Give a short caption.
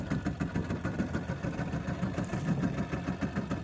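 Fishing boat's engine idling steadily, a fast even low pulsing.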